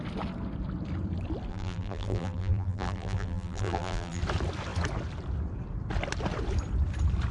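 A hooked bowfin thrashing and splashing at the water's surface beside a kayak: repeated sharp splashes in several flurries, over a steady low rumble.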